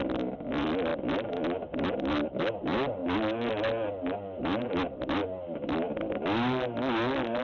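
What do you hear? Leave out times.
Dirt bike engine revving hard in repeated surges under load on a steep hill climb, with sharp clatter from the bike.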